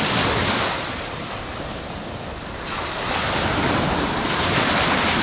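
Ocean waves washing up on the shore at high tide, surging in twice, with wind buffeting the microphone.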